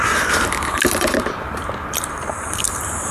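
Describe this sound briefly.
A person chewing food.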